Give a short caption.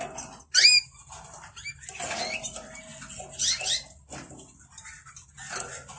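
Many birds in a bird market chirping and calling in short rising and falling notes, with scattered small knocks and rustles among them.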